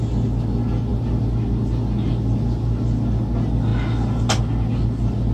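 Electric floor fan running close by: a steady low hum and whir with a fast, even pulse. A single sharp click comes about four seconds in.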